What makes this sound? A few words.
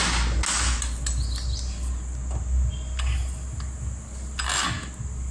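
air blow gun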